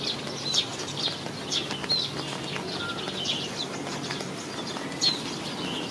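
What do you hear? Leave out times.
Steady rain falling.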